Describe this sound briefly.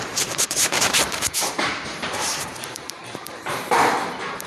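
Scattered sharp clicks and knocks echoing in a bare, unfurnished room.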